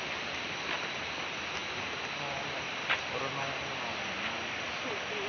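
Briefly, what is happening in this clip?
Steady rushing of river water.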